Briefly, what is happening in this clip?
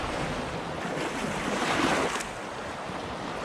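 Small Lake Michigan waves breaking and washing up on a sandy beach.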